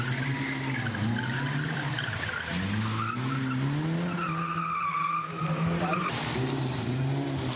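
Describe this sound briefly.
Rally car engines revving hard and dropping back repeatedly through gear changes, with tyres squealing and skidding as the cars slide around cones on asphalt.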